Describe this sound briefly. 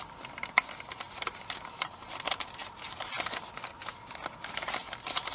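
Origami paper rustling and crinkling as it is folded and shaped by hand, with frequent short crackles as flaps are opened and creases pressed.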